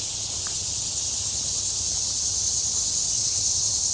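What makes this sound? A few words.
insects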